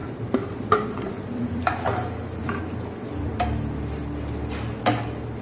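Wooden spatula stirring freshly added chopped onions and a green chilli in hot oil in a non-stick pan: irregular scrapes and taps against the pan over a light sizzle, with a low steady hum underneath.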